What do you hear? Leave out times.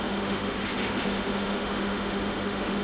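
Steady electrical mains hum over a low hiss.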